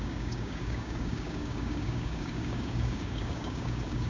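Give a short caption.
Small garden fountain running: water pouring steadily from a pitcher-pump spout into a stone basin.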